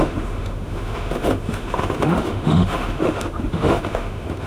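A toy poodle rolling and rubbing itself on a carpet: irregular scuffling and rustling of its body and fur against the carpet pile.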